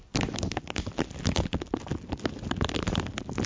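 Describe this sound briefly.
Clear plastic bags crinkled and rustled directly on the microphones.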